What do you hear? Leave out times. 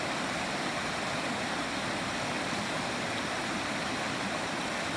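Shallow rocky creek rushing and burbling over stones and small riffles: a steady, even water noise.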